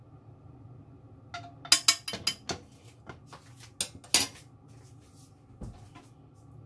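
Metal cutlery clinking against a plate: a quick run of sharp clinks about one and a half seconds in, the loudest near the middle, then a few faint taps.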